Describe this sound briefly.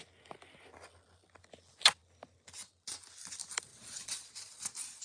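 A person eating fast food fries and chicken nuggets close to the microphone: bursts of chewing, crunching and scraping, with a few sharp clicks and stretches of near quiet between.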